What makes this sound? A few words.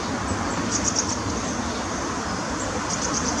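woodland ambience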